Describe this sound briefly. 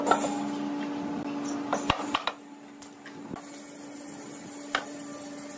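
A hammer strikes red hardwood boards, knocking the cabinet's partition joints together in quick runs of blows with short pauses. A steady low hum runs underneath.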